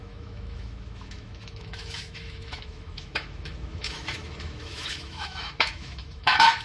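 Dogs eating dry kibble from a metal tray: irregular clinks and rattles of kibble and muzzles against the metal. They get busier from about one and a half seconds in, with the loudest clatter near the end.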